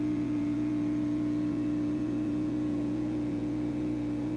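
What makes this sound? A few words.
aquarium pump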